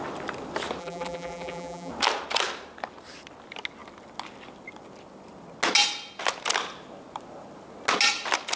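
Airsoft gun firing a string of sharp single shots, loosely in groups of two to four, starting about two and a half seconds in.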